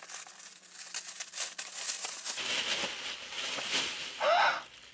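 Tissue paper crinkling and rustling as a gift wrapped in it is pulled open by hand. About four and a half seconds in, a short rising vocal sound, then it goes quiet.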